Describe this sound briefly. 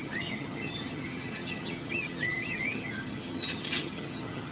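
Small birds chirping on and off in short twittering calls over a steady low hum, with a few sharp clicks.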